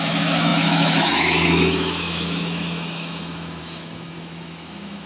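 Mitsubishi L300 pickup's diesel engine labouring up a steep climb under a full load of sand. It grows louder as the truck passes close, peaking about a half to one and a half seconds in, then fades as it pulls away uphill.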